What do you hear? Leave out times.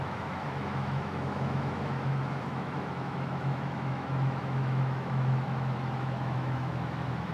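Newly fitted 2110cc air-cooled flat-four engine of a 1961 VW Splitscreen panel van running at road speed, heard from inside the cab with road noise.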